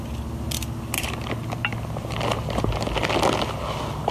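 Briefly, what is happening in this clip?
A paper bag of granular lawn fertilizer being handled and opened, with scattered sharp clicks and crackles.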